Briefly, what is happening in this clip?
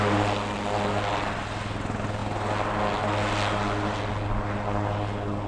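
HAL Light Combat Helicopter taxiing with its twin Shakti turboshafts and rotors running.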